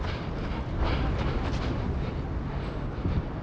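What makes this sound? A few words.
footsteps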